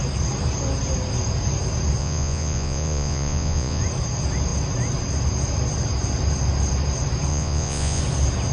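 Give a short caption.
Steady chorus of insects trilling, a high-pitched pulsing drone, over a constant low rumble.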